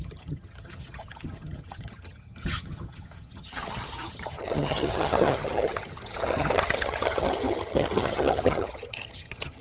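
A hooked bass thrashing and splashing at the water's surface beside the boat, in several splashy bursts from about four and a half seconds in until near the end. Before that, a low wind rumble on the microphone.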